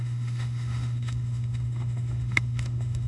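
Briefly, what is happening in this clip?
Pig eating vegetable scraps from a plastic tub, munching with scattered sharp clicks and smacks. A steady low hum runs underneath.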